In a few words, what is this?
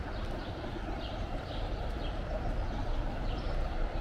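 footsteps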